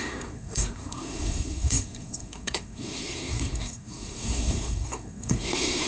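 Flush side cutters snipping off soldered component leads on a circuit board: several sharp clicks, the two loudest about one and two seconds in.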